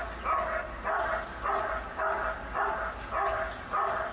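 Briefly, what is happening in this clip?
German Shepherd barking at a helper holding a bite sleeve in a protection exercise.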